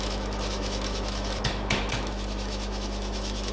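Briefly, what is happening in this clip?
Gloved hands rubbing dry seasoning into raw pork shoulder and beef ribs on a metal tray, a soft scratching and rubbing over a steady low hum.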